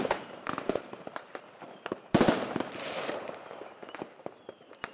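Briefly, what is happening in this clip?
Fireworks and firecrackers going off irregularly.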